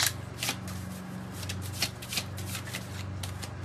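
A deck of oracle cards being shuffled by hand: a quick, irregular run of soft card flicks and riffles, over a steady low hum.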